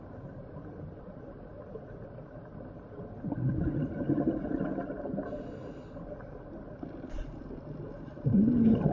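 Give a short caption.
Scuba diver breathing through a regulator, heard underwater.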